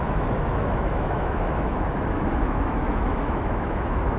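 Airbus A320 jet engines at takeoff thrust during the takeoff roll, heard from a distance as a steady, even rumble.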